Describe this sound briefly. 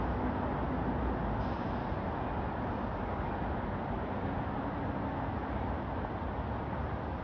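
Steady city road traffic: a continuous wash of tyre and engine noise from passing vehicles, with low engine hum swelling and fading as heavier vehicles go by.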